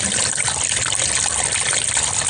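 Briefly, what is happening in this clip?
A steady trickling, water-like hiss, even and unbroken throughout.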